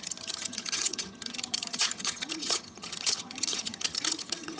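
A trading-card pack's shiny wrapper being torn open and crinkled by hand: a run of sharp crackles, the loudest tear about two seconds in.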